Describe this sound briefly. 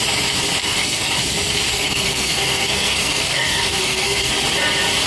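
Bodor P6 12 kW fiber laser cutter cutting through 30 mm metal plate.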